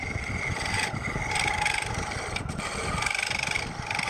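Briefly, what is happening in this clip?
Wood lathe spinning a wooden spindle while a hand-held turning chisel cuts into it: a continuous scraping hiss over a steady tone.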